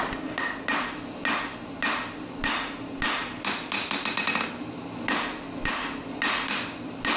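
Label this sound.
blacksmith hammering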